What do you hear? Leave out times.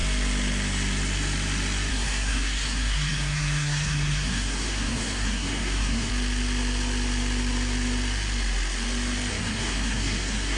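Corded jigsaw cutting quarter-inch plywood, its motor and blade running steadily with a couple of brief dips.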